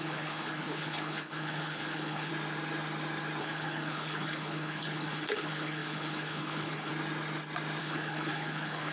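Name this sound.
wrench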